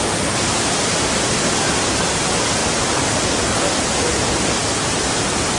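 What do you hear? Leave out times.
A waterfall's steady rush of falling water: an even, loud hiss and rumble that does not change.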